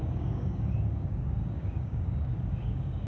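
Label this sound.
ambient noise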